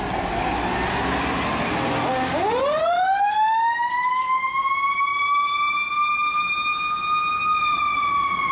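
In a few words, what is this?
siren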